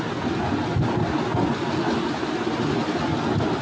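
Steady low room noise with a few soft, short low knocks from a stylus writing on a tablet: three in the first half and one near the end.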